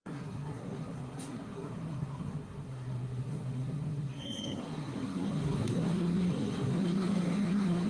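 A motor vehicle engine running steadily, getting louder about halfway through, with a couple of light clicks over it.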